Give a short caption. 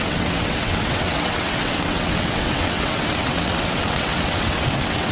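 Water released through a dam gushing and churning into the river below: a loud, steady rush of white water that holds unchanged throughout.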